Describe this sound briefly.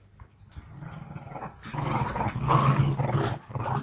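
Two small terriers play-fighting.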